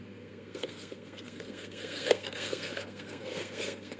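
Handling noise from a resistor assortment package being moved in the hands: rustling and light clicks, with one sharp click a little over two seconds in.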